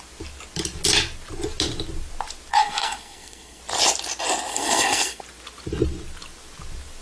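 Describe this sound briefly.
Close-miked eating sounds: wet chewing and lip smacks with a few sharp clicks.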